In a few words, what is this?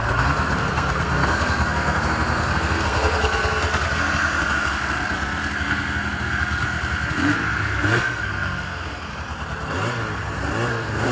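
snowmobile engine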